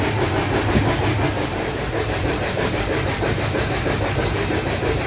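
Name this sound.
cattle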